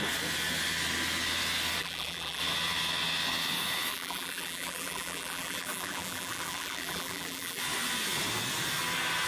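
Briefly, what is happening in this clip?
P36 steam locomotive standing with steam hissing steadily.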